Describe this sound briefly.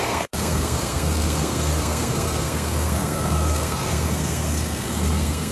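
Handheld gas torch burning with a steady hiss while its flame heats a copper pipe joint for soldering.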